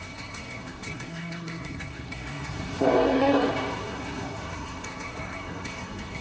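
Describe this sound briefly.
Approaching diesel locomotive's Nathan K5LLA five-chime air horn sounding the grade-crossing signal: a long blast, two shorter ones and a final long blast, over the steady rumble of the oncoming train.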